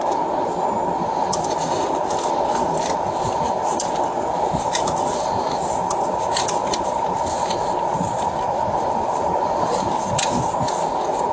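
A steady low hiss with a few scattered light clicks, about ten in all, spread across the whole stretch.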